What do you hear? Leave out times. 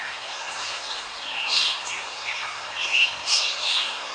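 Birds chirping and calling, many short high notes and quick little whistled glides scattered throughout, over a steady outdoor background hiss.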